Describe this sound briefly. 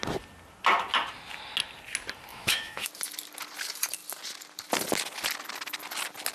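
Metal hand tools clinking and rattling, a ratchet extension and spark plug socket being handled around an engine's spark plugs, as a string of irregular sharp clicks and clinks.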